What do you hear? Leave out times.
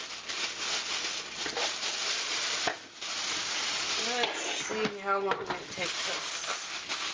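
Crinkling and rustling of plastic wrap being pulled off a clear plastic punch bowl, with clatter from handling the plastic parts.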